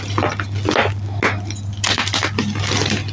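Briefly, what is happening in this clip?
Hands crushing and crumbling blocks of reformed and fresh gym chalk into loose powder: a stream of dry crunches and crackles coming in bunches.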